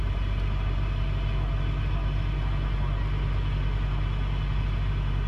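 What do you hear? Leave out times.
Steady low drone of a car's engine and tyre noise heard from inside the cabin while driving.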